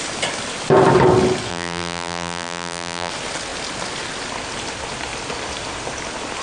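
A big metal lid set down on a large iron wok about half a second in: one loud clang with a short ringing tone, over a steady hiss.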